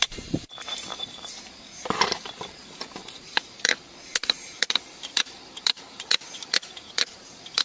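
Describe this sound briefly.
A pointed steel spike jabbing and chipping at wet rock around an embedded crystal, a long series of sharp taps.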